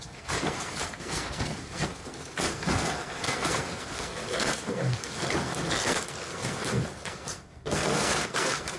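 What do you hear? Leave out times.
Thin plastic wrapping crinkling and rustling irregularly as it is pulled off a rolled foam mattress.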